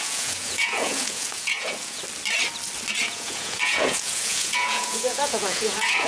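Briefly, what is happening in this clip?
Chopped pig lung sizzling in a large wok just after a splash of cooking wine.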